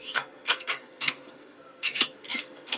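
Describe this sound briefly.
Kitchen knife cutting an onion.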